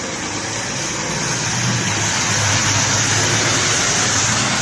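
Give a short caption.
Street traffic noise on a wet road.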